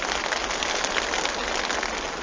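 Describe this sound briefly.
Steady rain pattering on the fabric of a bivvy shelter.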